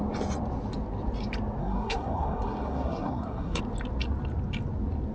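Dogs eating, chewing and crunching food in short, irregular clicks over a steady low background noise.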